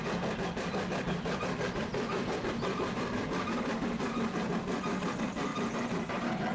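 Full-size Thomas the Tank Engine steam locomotive working along the track, a loud, steady rush of noise with a quick, even beat.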